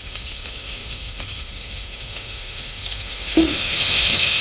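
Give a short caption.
Spices frying in oil in a kadai, a soft sizzle.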